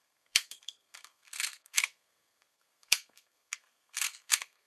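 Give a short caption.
Plastic snaps and clacks of a LEGO rubber-band gun's brick mechanism being worked by hand.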